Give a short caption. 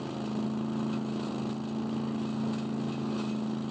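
Scag Giant Vac leaf vacuum, driven by an 18 hp Briggs & Stratton Vanguard V-twin engine, running steadily at working speed while it sucks dry leaves through its 10-inch hose. The rush of air and leaves through the hose and impeller sits over the engine's drone, with small dips in loudness now and then.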